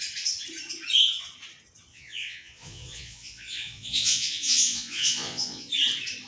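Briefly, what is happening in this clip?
A group of Fischer's lovebirds chattering with rapid, shrill chirps and squeaks that come in bursts one after another, with barely a pause.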